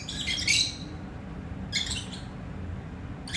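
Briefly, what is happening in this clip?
Peach-faced lovebirds chirping: short, sharp, high-pitched chirps, often two or three in quick succession, repeated irregularly with brief pauses between.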